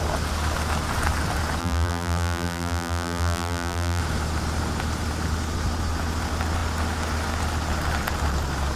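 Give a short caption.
Car on the move.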